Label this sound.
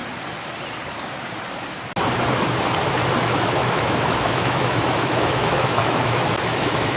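rushing noise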